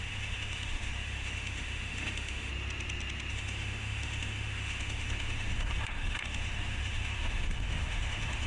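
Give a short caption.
Wind rumbling on the microphone beside a railway line.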